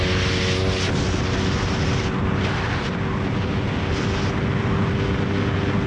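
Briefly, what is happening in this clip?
Suzuki Raider 150 Fi motorcycle engine running at high revs at a steady speed on the open road, with wind rush over the microphone.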